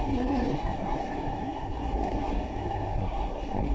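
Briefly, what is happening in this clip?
A motor vehicle engine revving up and down over and over, its pitch swinging with the throttle.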